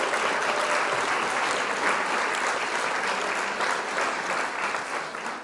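Applause, a dense patter of many hands clapping, fading out near the end.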